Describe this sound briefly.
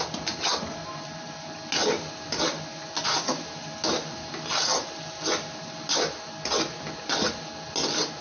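A metal spoon stirring and scraping crumbly egg halwa around a steel pan in quick, irregular strokes, with the halwa sizzling as it fries. This is the final roasting stage, cooking the halwa until it turns granular.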